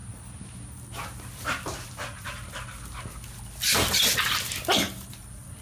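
A pit bull-type dog and a chihuahua play-fighting: panting and scuffling, then a loud bark-like outburst about three and a half seconds in and a shorter one about a second later.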